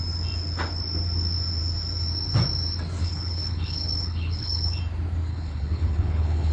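An insect singing a steady, high-pitched trill that breaks into short pulses midway, then goes steady again. A soft knock a little past two and a half seconds in is the loudest single sound.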